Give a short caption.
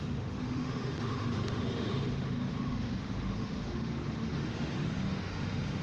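Steady background din of road traffic.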